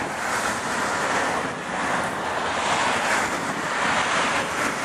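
Airbus A330-200 airliner's jet engines heard from a distance as it rolls out after touchdown, a steady rushing noise.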